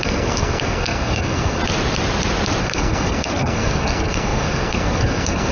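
Porcupine chewing milkweed leaves: about a dozen irregular crisp crunches over the steady hiss of a trail camera's microphone.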